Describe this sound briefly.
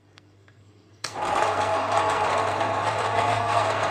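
Newman Sinclair NS400 35mm cine camera running empty, without film.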